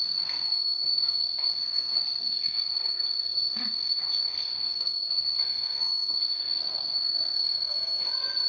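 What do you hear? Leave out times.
An insect's loud, steady high-pitched drone that never breaks.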